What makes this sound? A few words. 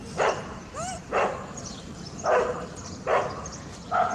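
animal call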